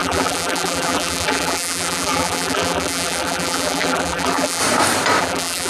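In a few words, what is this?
wooden spoon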